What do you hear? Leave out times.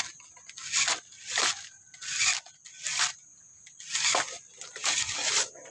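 Radio-controlled 4x4 crawler truck climbing a dirt bank.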